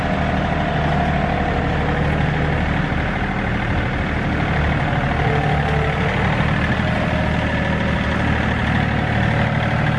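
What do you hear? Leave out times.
John Deere 3032E compact tractor's three-cylinder diesel engine running steadily as the tractor drives off the trailer and away.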